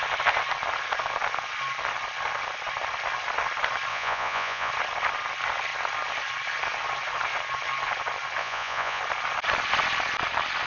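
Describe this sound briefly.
Pen and coloured pencil scratching on paper.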